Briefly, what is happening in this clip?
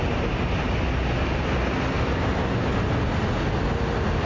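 Steady, loud low rumble of vehicle traffic under an elevated street structure.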